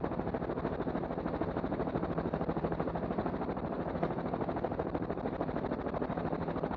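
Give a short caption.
Steady helicopter engine and rotor noise, an unbroken mechanical din with a constant hum of engine tones underneath.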